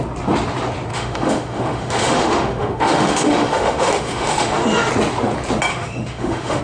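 Metal cutlery scraping and tapping against a ceramic plate of rice during a meal, with one sharp clink about six seconds in, over general household clatter.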